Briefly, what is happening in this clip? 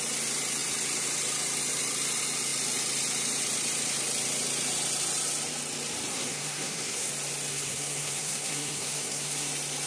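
Woodland Mills HM122 portable bandsaw mill's 7 hp single-cylinder gasoline engine running steadily under load as its band blade cuts along a sycamore slab.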